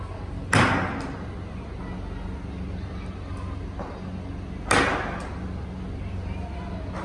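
Cricket bat striking the ball twice, about four seconds apart, each a sharp crack that echoes around a large indoor net hall.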